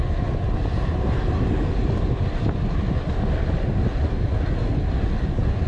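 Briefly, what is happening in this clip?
Wind rushing over a handlebar-mounted camera's microphone and mountain-bike tyres running on asphalt during a fast downhill ride, a loud steady rumble with a faint hum that wavers in pitch.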